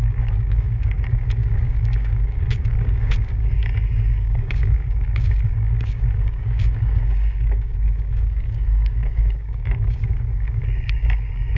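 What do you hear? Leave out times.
A mountain bike ridden fast down a rough trail, heard through a chest-mounted camera's microphone: steady low wind noise with frequent clicks and rattles from the bike over bumps.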